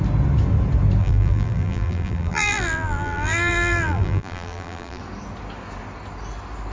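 A domestic cat gives one drawn-out meow in two parts, wavering in pitch, about two and a half seconds in. Under it runs a low rumble close to the microphone, which cuts off suddenly about four and a half seconds in.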